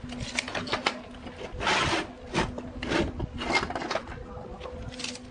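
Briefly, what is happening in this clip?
Galvanized steel rectangular tubes being handled on a steel workbench: short metallic clicks and knocks as they are set down, and rubbing scrapes as they slide.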